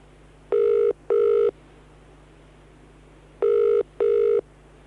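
British telephone ringing tone heard down the line while an outgoing call rings out unanswered: two double rings, each a pair of short steady tones, about three seconds apart.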